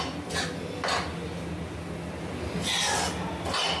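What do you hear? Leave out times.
Metal spatula scraping and knocking against a metal kadhai while stirring wheat flour as it roasts for panjiri: a few separate scrapes.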